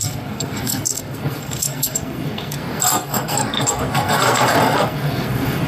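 Steel ER32 collet and collet nut being handled and fitted onto a BT30 tool holder in its tightening fixture: a few light metal clicks, then rubbing and scraping of metal on metal as the nut is pressed on, over a low steady hum.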